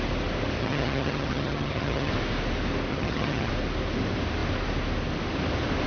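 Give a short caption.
Steady rush of wind and water aboard a moving ferry, with gusts buffeting the microphone and a low engine rumble underneath.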